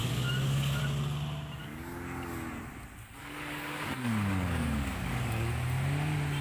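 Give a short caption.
Suzuki Vitara 4x4 engine revving hard under load in mud.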